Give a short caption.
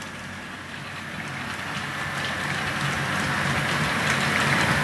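HO scale model train, a diesel locomotive pulling hopper cars, running along the track.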